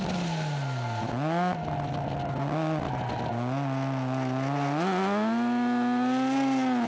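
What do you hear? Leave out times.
Drift car engines revving hard, their pitch climbing and falling off again and again as the throttle is worked, with tire squeal from cars sliding sideways.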